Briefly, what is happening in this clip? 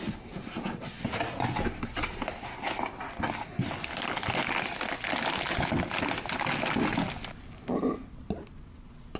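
Clear plastic wrapping crinkling and rustling as a spinning fishing reel is unwrapped and handled in its cardboard box.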